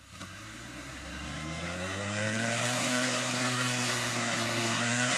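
Land Rover Discovery TD5's five-cylinder turbodiesel revving up over about two seconds and held at high revs under load, pushing through deep mud.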